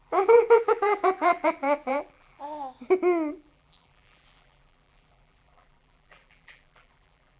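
A young child laughing: a quick run of high giggles for about two seconds, then two shorter rising-and-falling cries.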